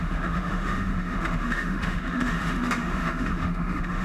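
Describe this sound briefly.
Lancia Delta Integrale rallycross car's turbocharged four-cylinder engine running hard at fairly steady revs, heard from inside the stripped cabin, with rough road and tyre noise underneath.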